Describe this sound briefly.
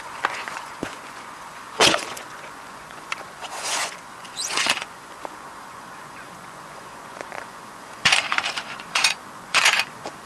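Die-cast metal Ferrari model car cracking and snapping under a heavy sneaker sole on gravel.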